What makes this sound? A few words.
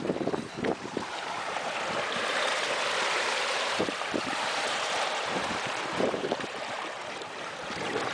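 boat wake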